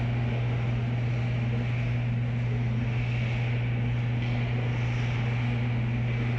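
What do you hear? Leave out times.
Ice hockey play on an indoor rink: skates scraping and carving on the ice, with a few sharp stick or puck clacks.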